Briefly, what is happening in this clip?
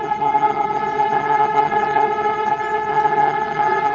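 Horn of a WAP-7 electric locomotive sounding one long, unbroken blast, getting louder as the express approaches at speed, with the rising rumble of the train underneath.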